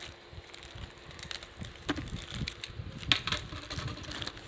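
Plastic courier mailer bag crinkling and rustling as it is opened by hand, with irregular crackles. The sharpest crackles come a little past three seconds in and again near the end.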